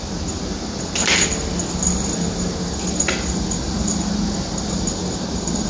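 A few light clicks and taps, four in all, the loudest about a second in, over a low steady hum.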